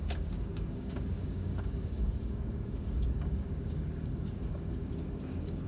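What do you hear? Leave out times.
Inside a moving car: a steady engine hum and road noise, with scattered light clicks and clatter from loose cargo on the passenger seat.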